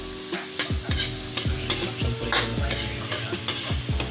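Metal ladle scraping and stirring chopped onions around a wok, in repeated strokes two or three times a second, over a steady sizzle of onions sautéing in hot oil.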